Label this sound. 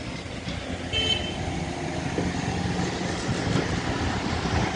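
engine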